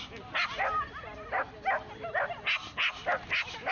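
Cardigan Welsh Corgi barking rapidly and repeatedly, short sharp barks about three a second, with no break.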